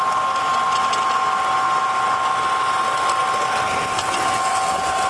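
Electric toy trains running on three-rail tinplate track: a steady whine of motors and gears over the rumble of wheels on the rails.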